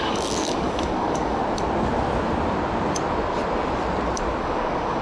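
Steady rushing of a flowing river, with a few faint sharp ticks scattered through it.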